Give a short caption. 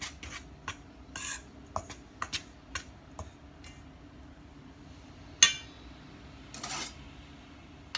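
Scattered clinks and taps of a spoon and a knife against a stainless steel mixing bowl while flour is mixed by hand and eggs are cracked open.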